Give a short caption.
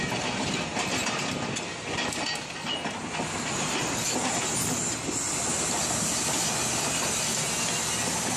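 Volvo wheel loader's diesel engine running hard under load as it pushes a large marble block, with rumbling and scraping from the block and the chained tyres on the rock.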